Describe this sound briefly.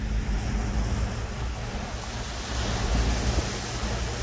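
Steady low rumble of a car driving, heard from inside the vehicle.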